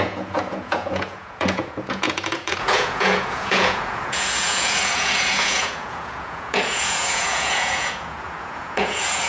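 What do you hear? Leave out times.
Carbide scraper drawn in quick repeated strokes over walnut, scraping off the old furniture finish.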